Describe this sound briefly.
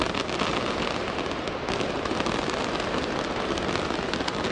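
Large fireworks display fired from the Burj Khalifa: a dense, unbroken barrage of bangs and crackles that blend into one continuous rumble.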